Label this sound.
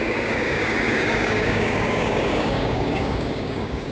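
wind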